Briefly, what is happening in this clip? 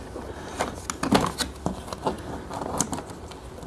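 Hands handling the plastic trim panel in the front trunk of a Porsche 718 GT4 and pressing it into place, giving irregular small clicks and taps of plastic.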